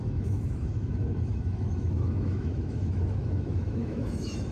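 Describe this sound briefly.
Double-stack intermodal freight train's well cars rolling past: a steady rumble of steel wheels on rail, with a few brief high squeaks now and then.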